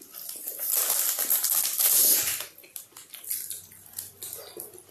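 Biting into and chewing a shawarma wrap close to the microphone: crinkly, crackling bites that are busiest in the first half and then fade to quieter chewing.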